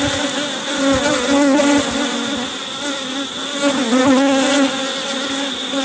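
A honey bee colony buzzing around an opened hive: a dense, steady hum that wavers slightly in pitch. A few light knocks come from the inner cover being handled on the box.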